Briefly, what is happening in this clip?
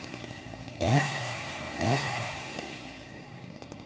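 Chainsaw being revved again and again.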